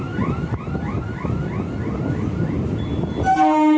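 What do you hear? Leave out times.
Indian suburban electric (EMU) local train running at speed, heard from its open doorway.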